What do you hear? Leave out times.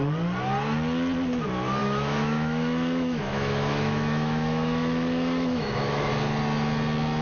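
Yamaha YXZ1000R's three-cylinder engine, fitted with an Alba Racing SBD kit, accelerating hard from inside the cab. The revs climb.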